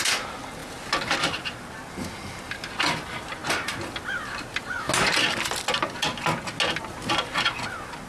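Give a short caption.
Irregular clicks, knocks and rattles of hands working wiring and plastic parts inside a Suburban RV furnace compartment.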